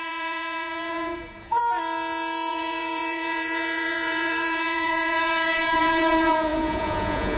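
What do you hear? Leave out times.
Indian Railways electric locomotive's air horn sounding two long chord blasts with a short break between them.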